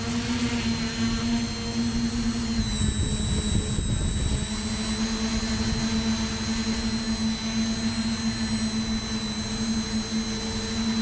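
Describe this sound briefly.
Tricopter's motors and propellers whining steadily at close range, picked up by the camera riding on the aircraft.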